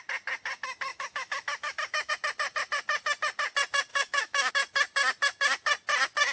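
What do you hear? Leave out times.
Male green junglefowl calling.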